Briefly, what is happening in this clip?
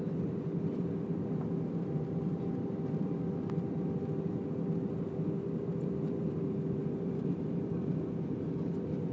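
Steady cabin noise inside an Airbus A320 airliner on descent: engine and airflow noise with a steady low hum under it and a faint higher tone that fades in and out several times.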